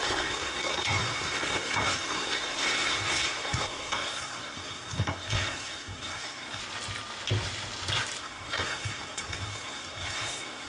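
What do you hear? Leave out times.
Diced chicken sizzling steadily in melted butter in a non-stick wok.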